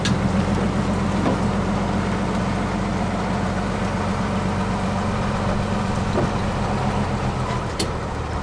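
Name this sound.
truck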